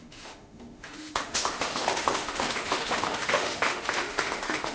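People in the room applauding, starting about one and a half seconds in and going on steadily.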